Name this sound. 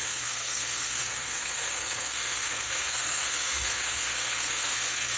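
frying pan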